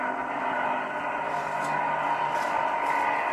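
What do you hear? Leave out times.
High-performance powerboat engines running flat out on a speed pass, a steady drone whose pitch shifts slightly as the boats go by.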